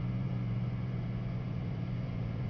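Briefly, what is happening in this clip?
Steady road and engine drone of a moving vehicle, heard from inside the cab.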